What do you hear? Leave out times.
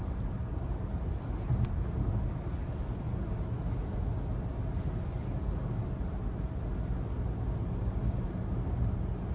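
Steady car road noise heard from inside the cabin at motorway speed: a loud, low, even drone of tyres and engine, with a few faint ticks now and then.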